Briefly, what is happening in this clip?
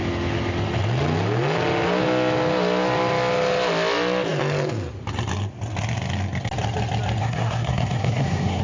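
Drag-racing Plymouth Duster with a 440 big-block V8 launching and accelerating hard down the strip. The engine climbs in pitch again and again as it runs through the gears.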